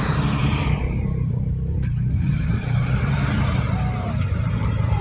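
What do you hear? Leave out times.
Stock 22RE 2.4-litre four-cylinder engine of a 1987 Toyota pickup running at low speed with a steady low rumble as the truck crawls over the dirt trail.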